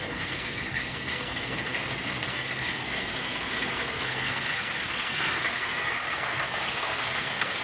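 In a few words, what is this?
shopping cart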